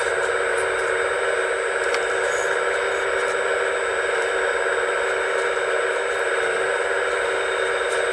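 Hydraulic pump of an RC scale excavator running with a steady whine, with a few light clicks, as the grapple-saw head's grapple closes around a branch.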